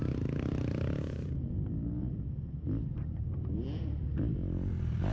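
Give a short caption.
Dirt bike engines racing past one after another, revving hard, their pitch rising and falling as each bike comes by.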